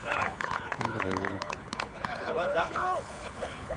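Several voices shouting and calling out across an open-air football pitch, loudest in the first three seconds, over a low rumbling background.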